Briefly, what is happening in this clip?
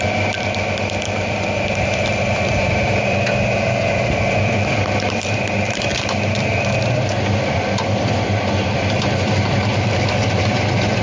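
Homemade electric mini excavator's hydraulics running with a steady hum and a higher whine over it at times, while its root-ripper attachment tears tree roots from the soil with cracks and snaps of breaking wood, several together and one sharp crack later on.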